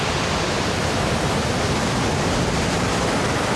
Sound of the waves
Zoom H6 +Rode NT4